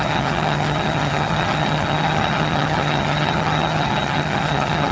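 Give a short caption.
Rice combine harvester running steadily while it unloads grain through its auger into a sack, an even engine and machinery noise with a constant high whine.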